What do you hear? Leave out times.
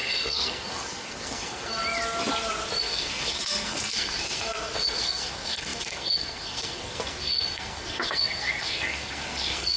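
Birds singing and chirping.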